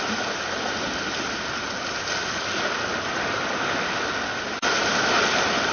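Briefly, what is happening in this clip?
Surf washing against the rocks at the water's edge.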